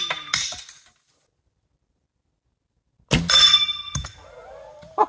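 Cedar arrows shot from a traditional bow hitting steel pistol targets: two sharp metallic clangs, each ringing briefly, about three and a half seconds apart.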